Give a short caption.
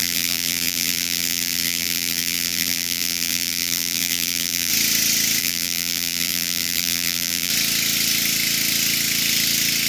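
Steady engine-like motor hum, an unchanging drone with a high hiss over it.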